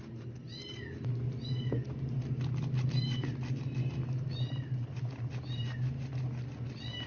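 A cat mewing over and over, short high calls about once a second, over a steady low hum.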